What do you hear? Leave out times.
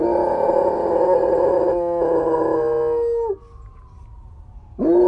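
German Shepherd howling in long drawn-out howls.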